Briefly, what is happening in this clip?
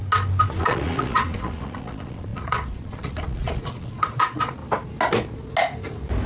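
Metal clinks and clicks of a crankcase splitter tool being fitted and turned on a Kawasaki Ninja RR two-stroke engine's aluminium crankcase as the two halves are split apart.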